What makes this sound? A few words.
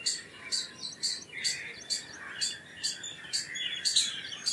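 squirrel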